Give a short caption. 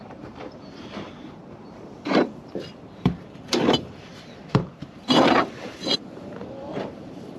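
Red clay bricks being unloaded from a pickup's bed and tossed onto a pile on the ground: irregular hard clunks and clinks of brick on brick, about twenty of them, some loud.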